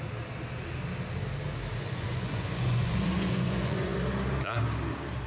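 Low rumble of a motor vehicle's engine, building over a few seconds and easing off slightly near the end.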